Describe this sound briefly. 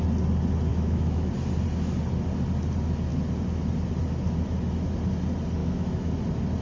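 Steady low drone of a New Flyer XN40 natural-gas city bus running, heard from inside the cabin.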